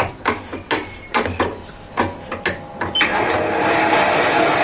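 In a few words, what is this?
tap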